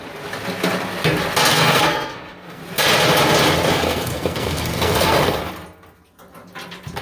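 Hard candies poured from a large metal can clattering into a stainless steel sink, in rattling bursts, the longest lasting nearly three seconds, then lighter rattles near the end.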